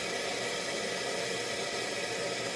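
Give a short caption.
Hot water and steam rushing out of a Rocket Cellini Premium Plus heat-exchanger espresso machine's boiler through an opened valve: a steady hiss that does not let up. The boiler's own pressure, from being at full temperature, is forcing the water out as it drains.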